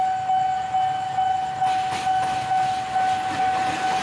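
Level crossing warning bell ringing steadily, pulsing about twice a second, as a KAI CC 206 diesel-electric locomotive approaches. From about two seconds in, the rumble of the locomotive and its train passing the crossing grows under the bell.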